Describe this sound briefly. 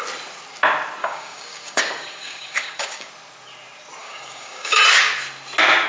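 Steel wrenches clinking and clanking against the steel wheel rim and eccentric of an Allis-Chalmers tractor wheel while its bolts are tightened.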